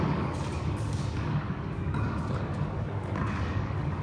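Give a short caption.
Tennis ball struck by a racket and bouncing on a hard indoor court: a few sharp knocks.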